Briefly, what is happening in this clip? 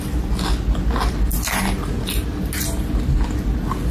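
Close-up crunching bites and chewing of a fried tortilla-wrapped egg roll.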